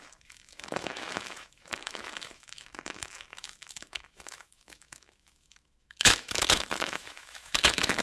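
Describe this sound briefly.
Dry, starch-packed soap crunching and crackling as it is crushed, in three runs of dense crackle. Each run opens with a sharp crack and is split from the next by a brief pause.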